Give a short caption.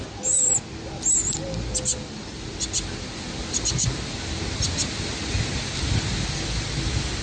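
Tit nestlings begging in the nest.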